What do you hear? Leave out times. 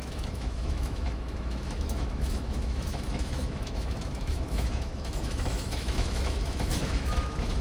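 City bus driving, heard from inside: a steady low engine and road rumble with frequent rattles, creaks and knocks from the body and fittings.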